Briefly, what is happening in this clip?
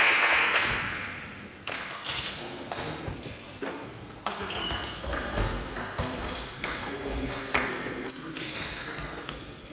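Table tennis balls clicking sharply as they are hit and bounce, with voices in a large hall.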